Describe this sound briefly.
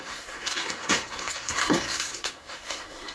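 Scissors cutting the thick plastic wrap of a rolled, compressed mattress: irregular snips and crinkles of plastic.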